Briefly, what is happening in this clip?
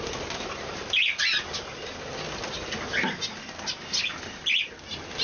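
Budgerigars fluttering their wings.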